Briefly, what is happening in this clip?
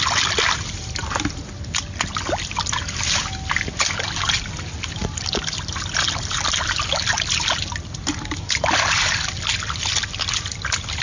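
Water splashing and dripping into a metal basin as lemongrass stalks are shaken and rinsed by hand, in irregular bursts with small handling knocks.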